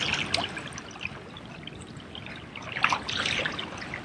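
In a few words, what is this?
waves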